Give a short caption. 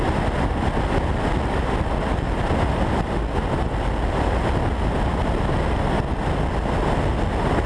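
Steady wind rush buffeting the microphone of an open-top convertible cruising at highway speed, mixed with engine and tyre noise.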